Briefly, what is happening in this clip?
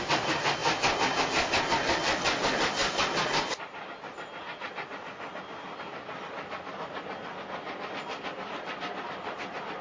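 Steam locomotive hauling a passenger train, with a fast, even beat over a hiss.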